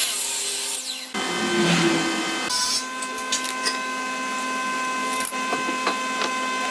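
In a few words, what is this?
miter saw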